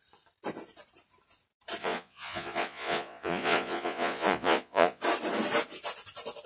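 A white crayon scratching across a painted canvas: a few short strokes, then quick back-and-forth scraping from about two seconds in.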